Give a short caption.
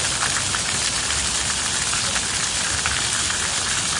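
Steady hiss of splash-pad fountain jets spraying, the water spattering onto wet pavement, over a low rumble.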